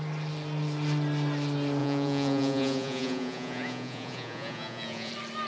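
Propeller biplane's engine droning overhead in flight, its pitch sliding slowly down as it passes.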